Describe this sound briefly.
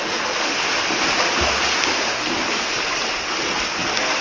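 Steady splashing and sloshing of swimming-pool water.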